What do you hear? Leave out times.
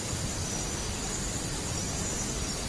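Crickets chirring steadily in a high band over a constant background hiss.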